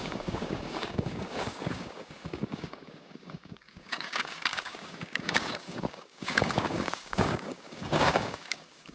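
Boots crunching and scuffing through snow in irregular steps.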